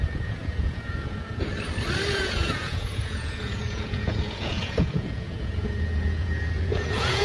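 Cordless drill run twice, each time for about a second: the motor whine winds up and then dies away as the trigger is let go. A steady low hum runs underneath.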